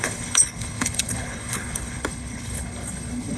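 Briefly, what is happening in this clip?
Light clicks and scrapes of a thin metal pick prying a CR2032 coin cell out of a car key fob's circuit board.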